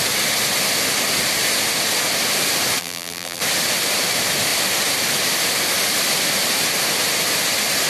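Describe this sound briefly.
Fast white-water rapids of the Parvati River rushing over boulders, a loud, steady noise of water.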